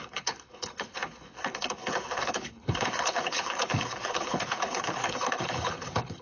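Rapid, irregular metallic clicking from a small wrench turning a nut onto a light-mount bolt through the aluminum gunwale of a jon boat, with a couple of louder knocks in the middle.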